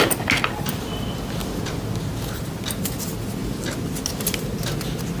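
Small handling sounds of paper and a glue stick: a short rustle and a sharp click about half a second in, then only faint scattered ticks and rustles.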